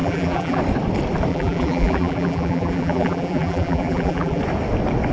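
Steady wind noise on the microphone mixed with the wash of shallow surf at the water's edge.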